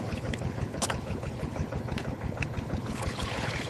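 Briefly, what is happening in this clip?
Hands sloshing and squelching through shallow muddy water and mud.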